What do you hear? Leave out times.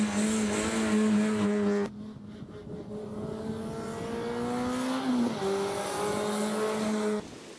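Peugeot 106 rally car's four-cylinder engine revving hard through a cone slalom, its pitch rising and dropping again and again as the driver lifts, brakes and accelerates between the cones. The sound jumps abruptly in loudness a few times as the recording cuts between shots.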